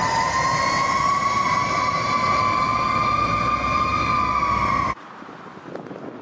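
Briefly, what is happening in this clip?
Fire apparatus siren wailing.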